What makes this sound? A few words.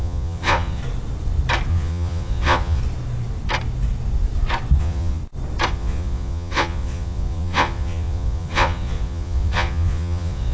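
ticking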